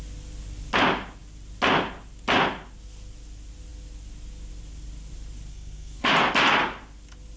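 Knocking on a door: three knocks about a second in, then after a pause of a few seconds two more in quick succession, each ringing out briefly, over a faint steady hum.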